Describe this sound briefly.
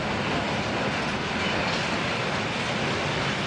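Freight train of hopper wagons rolling past close by: steady, loud noise of steel wheels on the rails, thick with short clacks as the wheels run over the rail joints.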